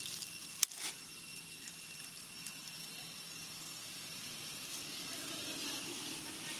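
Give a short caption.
Outdoor background of indistinct voices and passing motor traffic that swells a few times, over a steady high-pitched whine.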